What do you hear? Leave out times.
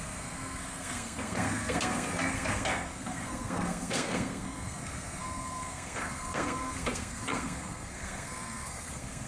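Komatsu PC490LC excavator running its diesel engine and hydraulics as the boom and bucket swing, with occasional sharp metallic knocks.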